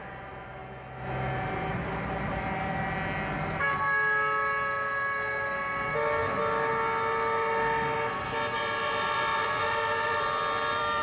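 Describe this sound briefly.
Semi-truck air horns sounding in long blasts of several pitches at once, broken off and restarted, over the diesel engines of the passing tractor units.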